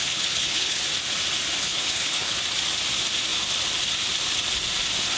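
Plaza fountain's water jets splashing steadily into the basin, an even hiss of falling water.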